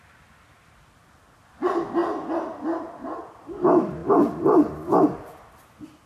Irish wolfhound & Finnish hound barking at Pukinmäki dog park in Helsinki. Phone recording, slightly RX:d.
bark, barking